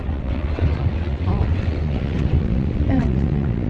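Steady, uneven low rumble, with a few faint words of speech.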